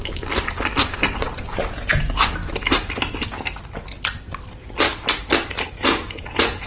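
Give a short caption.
A person eating close to the microphone, with wet chewing and many sharp crunches and mouth clicks.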